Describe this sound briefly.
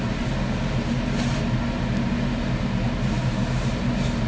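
Kitchen range hood fan running with a steady hum, over which dishes and utensils clink a few times.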